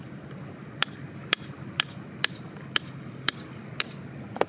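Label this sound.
digging tool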